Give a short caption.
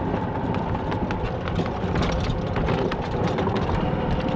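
A golf cart driving along a path, heard from on board: its body and frame rattle and knock over bumps, with a faint steady whine underneath.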